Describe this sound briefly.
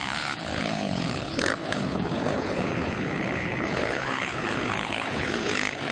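Motocross dirt-bike engines revving hard as the bikes race round the track, the pitch repeatedly climbing and dropping as the riders open and close the throttle.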